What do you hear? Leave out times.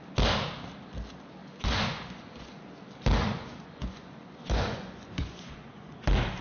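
Whole wheat bread dough being slapped down onto an oiled stainless-steel bench again and again during hand kneading.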